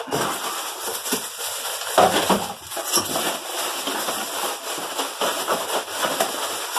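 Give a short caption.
Plastic-bagged stereo units being handled and fitted into a cardboard box: rustling plastic with irregular small knocks against the cardboard.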